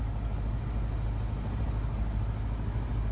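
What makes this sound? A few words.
light aircraft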